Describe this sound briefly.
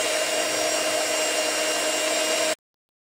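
Electric hand mixer running, its beaters whisking eggs and sugar in a glass bowl until the mix turns pale.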